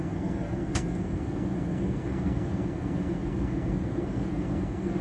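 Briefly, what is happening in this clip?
Steady cabin noise of a Boeing 737-800 in flight, heard from inside the cabin: a low, even rush of airflow and engine hum.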